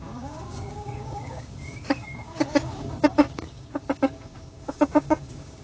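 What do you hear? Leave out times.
Broody hen clucking on her nest.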